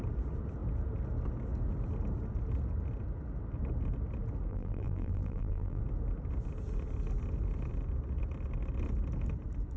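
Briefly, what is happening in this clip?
Steady low road and engine rumble heard inside a car's cabin while driving at speed.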